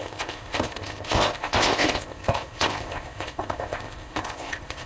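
Handling noise as a plastic toy foam-dart blaster is pulled from its packaging: scattered clicks and rustles of plastic and packaging, with two loud knocks or rustles about one and one and a half seconds in.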